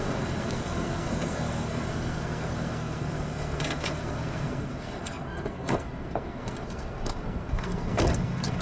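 A parked SUV's engine idling with a steady low hum, then clicks of a car door being opened and one loud car door slam about seven and a half seconds in.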